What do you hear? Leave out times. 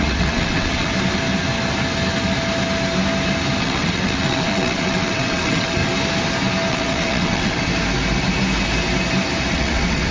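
Steady machinery noise inside the main deck of a Boeing 767-300F freighter as its main cargo door closes: a continuous low hum with a constant mid-pitched whine over it, unchanging throughout.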